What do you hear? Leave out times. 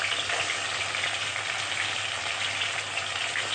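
Pieces of fish shallow-frying in hot oil in a kadhai, sizzling steadily with many small crackles and pops.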